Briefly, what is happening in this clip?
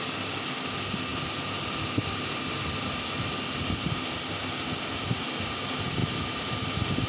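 Double-spindle turn-mill CNC machine turning a workpiece under flood coolant: the steady hiss of coolant spray over the machine's running noise, with steady high-pitched tones and irregular low crackling throughout.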